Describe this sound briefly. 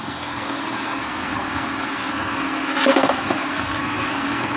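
River water rushing steadily around a dugout canoe, with splashes as a long wooden pole strikes the water.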